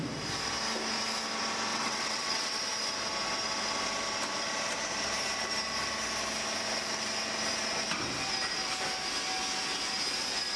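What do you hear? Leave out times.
Four-column envelope die-cutting press running.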